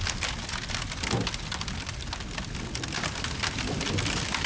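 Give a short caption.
Bushfire burning through dry grass and scrub.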